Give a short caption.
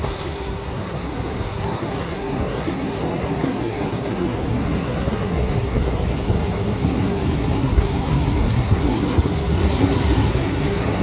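Heavy sea surf breaking below a cliff: a steady rush of waves and foam, with wind buffeting the microphone.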